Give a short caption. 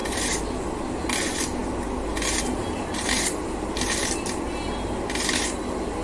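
Vegetables being sliced against a bonti, a curved kitchen blade fixed upright on a base.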